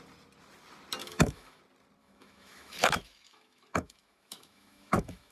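Tent pole knocking and clacking as it is handled and fed into place on a tent's vestibule, about six sharp strikes spaced roughly a second apart, the loudest about a second and a half and two and a half seconds in.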